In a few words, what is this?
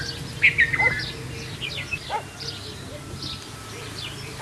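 rooster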